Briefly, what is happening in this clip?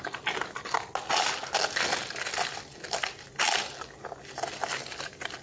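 A Doberman crunching and chewing raw cabbage, with irregular crisp crunches all through.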